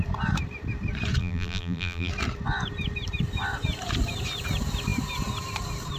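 Chicks peeping: a rapid, continual string of short, high, downward-hooked peeps, several a second, with a few lower, shorter calls among them.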